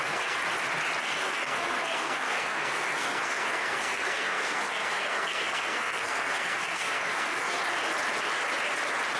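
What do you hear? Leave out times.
A brief hush.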